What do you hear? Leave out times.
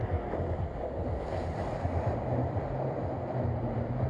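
An off-road SUV's engine running hard as the vehicle wades through a deep pit of mud and water.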